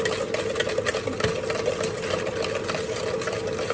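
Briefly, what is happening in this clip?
Stirring in a plastic mixing bowl: rapid, irregular clicks and scrapes of a utensil against the plastic, over a steady hum.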